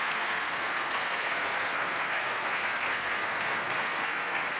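Studio audience applauding, a steady, dense clapping throughout.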